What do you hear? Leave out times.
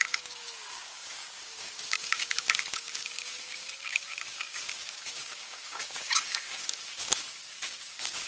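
Irregular small clicks, clinks and scrapes of metal parts and hands as a snowmobile carburetor is being fitted back onto its engine.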